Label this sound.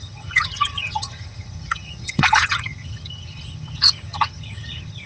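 water splashing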